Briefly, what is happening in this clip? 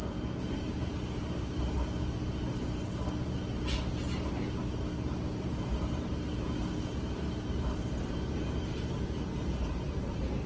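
Aizu Railway AIZU Mount Express diesel railcar running, heard inside the cabin: a steady low engine drone and wheel-on-rail rumble, with a few faint clicks from the track.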